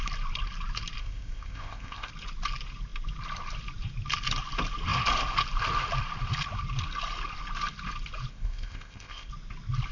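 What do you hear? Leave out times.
Sea water sloshing and lapping against the hull and outriggers of a small outrigger fishing boat, with scattered sharp knocks and splashes. A steady faint hum runs underneath.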